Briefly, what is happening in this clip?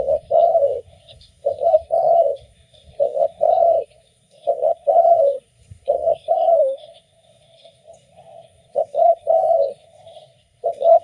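Spotted dove calling persistently.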